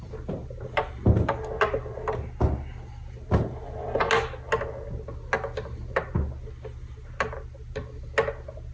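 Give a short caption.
Steel ball rolling across a wooden BRIO labyrinth board as it is tilted, with irregular clicks and knocks as it hits the maze walls.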